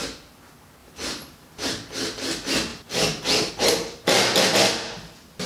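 Wooden strapping scraping against wood in short repeated strokes: one at the start, another about a second in, then quick strokes a few a second from about one and a half seconds in.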